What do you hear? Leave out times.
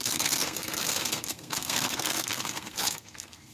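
Clear plastic packaging bag crinkling as it is handled and unwrapped.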